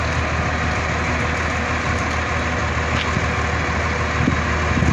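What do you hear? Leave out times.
Bus engine running steadily as the bus reverses slowly.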